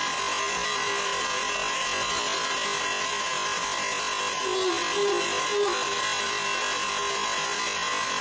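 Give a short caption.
Steady electrical hum with a thin high whine, faint throughout.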